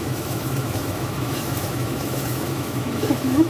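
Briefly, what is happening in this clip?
Papaya leaves stir-frying dry in a nonstick pan, sizzling steadily as a spatula turns and scrapes them, with no water added.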